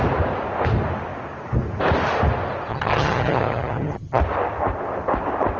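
Dense artillery shelling: shells exploding in quick succession, nearly two blasts a second, each sharp crack trailing into a rolling rumble.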